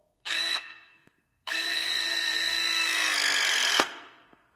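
Battery-powered hydraulic press tool with a 1/2-inch jaw pressing a MegaPress fitting onto black iron pipe. There is a short blip of the motor, then a steady whine for about two seconds that sinks slightly in pitch as the jaw closes under load. It cuts off suddenly as the press completes.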